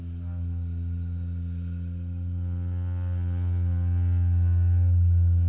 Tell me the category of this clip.
Sound effects > Objects / House appliances